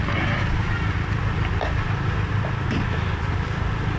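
A few light clicks and a soft rustle from handling a plastic measuring jug and a bottle of cooking oil while the oil is poured, over a steady low background hum.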